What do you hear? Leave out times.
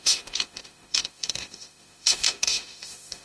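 A square of origami paper being folded by hand: short, scattered rustles and scrapes as fingers slide over the sheet and press a crease flat.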